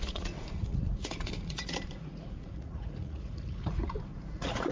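Clicks and rattles of the fish and fishing gear being handled on the rocks. Near the end there is a short, loud splash as the striped bass is tossed back into the canal.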